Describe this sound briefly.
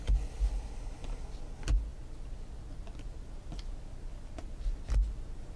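Panini Prizm basketball trading cards flipped through and sorted by hand: faint, irregular clicks and taps of card stock.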